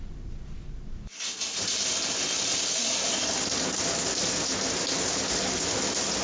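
Water spraying steadily from a handheld shower head. It starts suddenly about a second in, after quiet room tone.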